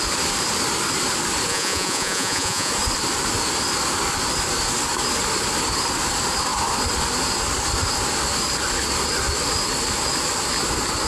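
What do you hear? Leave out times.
Steady chorus of singing insects such as crickets.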